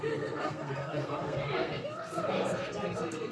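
Indistinct chatter of several voices talking at once, steady throughout with no single clear speaker.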